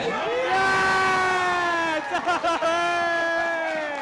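A supporter close to the microphone shouting in celebration of a goal: one long held shout, a run of short cries, then a second long shout, with a small crowd cheering.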